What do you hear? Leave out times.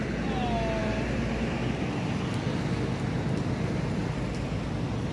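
Steady outdoor background rumble and hiss, like distant traffic.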